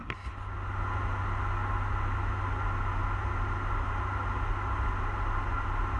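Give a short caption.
Airliner cockpit noise in flight: a steady hum of airflow and equipment with a few faint steady tones, broken by scattered clicks and knocks.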